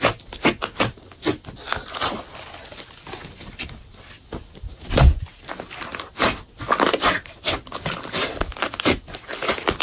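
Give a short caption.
Glossy slime being kneaded and stretched by hand: irregular sticky crackles, pops and squelches as it is pressed down and pulled apart.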